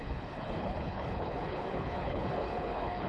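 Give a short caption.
Moving train's running noise, a steady rumble and rush of wheels and air heard from the open coach doorway.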